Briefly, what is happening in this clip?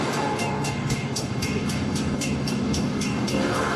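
Railroad crossing bell ringing in rapid, even strokes.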